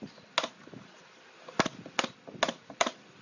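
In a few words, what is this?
nail gun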